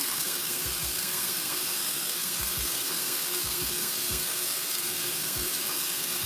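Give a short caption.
Steady hiss of water running from a bathroom tap, with scattered soft low thumps.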